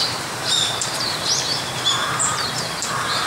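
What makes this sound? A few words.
birds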